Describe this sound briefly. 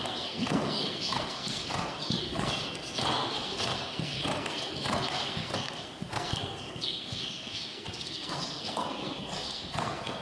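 Hoofbeats of a three-year-old mare trotting and cantering on the sand footing of an indoor riding arena, falling in a steady, even rhythm.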